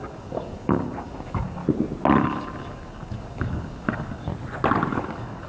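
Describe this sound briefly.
Padel rally.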